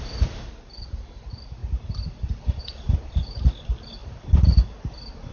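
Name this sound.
cricket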